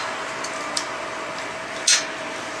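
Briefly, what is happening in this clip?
Shimano cassette sprockets being fitted by hand onto a bicycle rear hub: scattered sharp metallic clicks over a faint rubbing of steel on steel.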